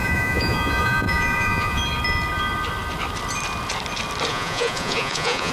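Wind chimes ringing: several clear metallic tones struck at different moments and ringing on together, over a background that grows steadily louder.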